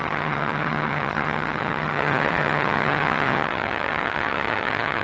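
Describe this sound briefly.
Alpine mountain stream rushing over boulders and small cascades, a steady rush of water that grows louder for stretches.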